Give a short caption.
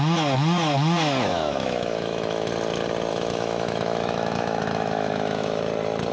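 Two-stroke chainsaw cutting a log at full throttle, its pitch wavering under load.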